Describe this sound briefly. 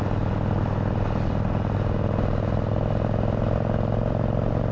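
Motorcycle engine running steadily at a constant cruising speed, heard from the rider's seat together with a rush of wind and road noise. The engine note holds even.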